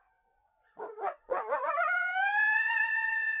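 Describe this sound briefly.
Coyote howling: a string of long, wavering howls that rise and fall in pitch.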